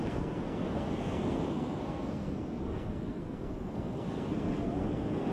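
Ocean surf breaking and washing up a sandy beach, a loud steady rush of water, with wind buffeting the microphone.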